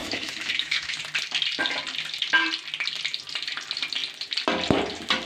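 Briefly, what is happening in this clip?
Dried red chillies and garlic cloves frying in hot oil in an aluminium kadai.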